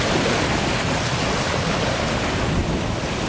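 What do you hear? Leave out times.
Wind buffeting the microphone over open water, a steady rush of noise that swells in gusts, with waves on the water.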